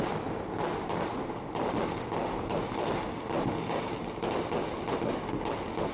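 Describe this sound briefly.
Many distant fireworks going off at once.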